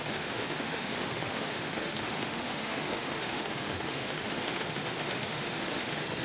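Steady rain falling on a wet road.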